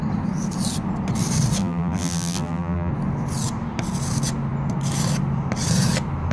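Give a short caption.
Putty knife scraping and spreading wood filler over holes in a painted wall, in repeated strokes.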